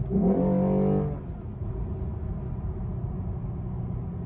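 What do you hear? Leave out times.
Lexus GS 350's V6 through a Borla S-Type axle-back exhaust, heard from inside the cabin while driving at about 3,000 rpm in Sport mode: a steady exhaust tone over road rumble. It swells louder with each press of the throttle.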